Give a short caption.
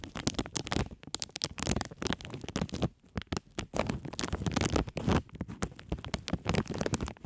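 Clear plastic bags crinkled and rubbed directly against two microphones, giving a dense crackle over a low rumble from the handling, with a few brief pauses.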